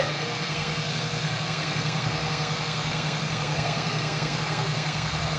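Hot air rework station blower running steadily at high airflow, a constant rushing hiss over a low motor hum, with two sharp clicks right at the start.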